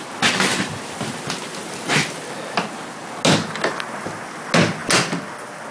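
Several sharp knocks and clicks over a faint background, the loudest three coming in the second half.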